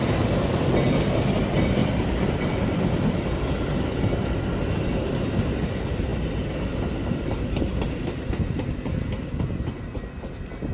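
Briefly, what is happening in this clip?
Metra bilevel commuter train approaching and passing.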